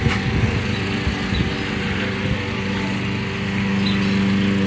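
Steady machine hum at one fixed pitch, with uneven low rumbling during the first two seconds.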